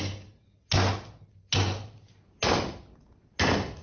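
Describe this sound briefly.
Kitchen cleaver chopping a rack of raw lamb ribs on a wooden chopping board.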